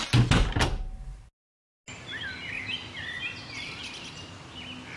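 A door swinging shut, with a loud knock about half a second in. After a short silence, birds chirp steadily over a quiet outdoor background.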